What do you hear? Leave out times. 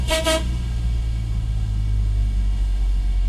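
Truck engine running at low revs, heard from inside the cab as a steady low drone.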